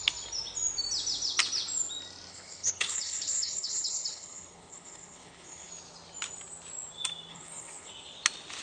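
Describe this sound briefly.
A blade chopping into thin branches: about a dozen sharp, irregular strikes.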